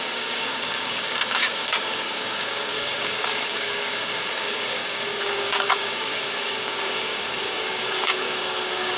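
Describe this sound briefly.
Scattered light knocks and clicks of wooden blocks and a glue bottle handled on a wooden workbench.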